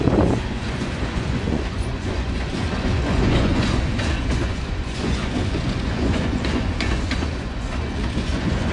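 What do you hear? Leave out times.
Coal hopper cars of a freight train rolling past close by, with wheels clacking over the rail joints.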